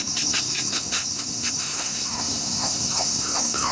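Shiba Inu puppy whimpering: faint high squeaks that slide downward, two or three a second, from about halfway through. Before that comes a quick run of short, sharp chirps, the loudest part.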